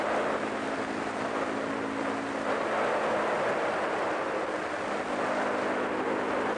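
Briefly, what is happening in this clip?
Supermoto motorcycle engine running at road speed, with heavy wind rush on the microphone.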